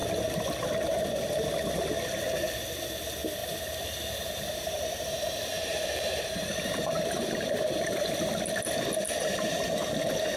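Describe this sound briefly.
Muffled underwater noise.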